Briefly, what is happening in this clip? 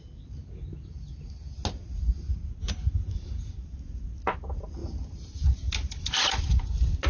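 A few scattered clinks and knocks.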